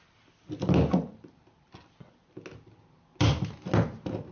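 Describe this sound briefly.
Diagonal side cutters snipping through the rivets that hold a cheap 300 A DC circuit breaker's plastic case together, with the breaker handled between cuts. About a dozen sharp snaps and knocks come at irregular intervals.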